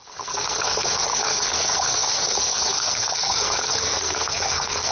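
Creek water running, fading in from silence in the first half-second and then holding steady, with a bright hiss and a fine crackle of small splashes.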